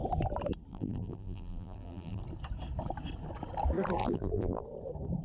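Pool water sloshing and splashing around a waterproof camera at the surface, heard muffled while the camera is under water, with a louder burst of splashing about four seconds in.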